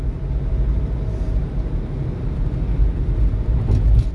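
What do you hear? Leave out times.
Car road and tyre noise heard from inside the cabin while driving: a steady low rumble with a faint hum, broken by a few short thumps.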